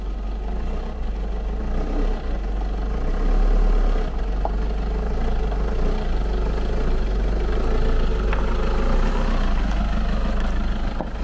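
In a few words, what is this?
car engine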